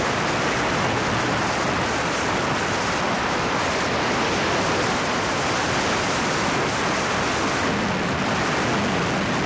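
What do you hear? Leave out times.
Steady rush of wind buffeting an outside-mounted camera's microphone on a moving car, with no clear engine note.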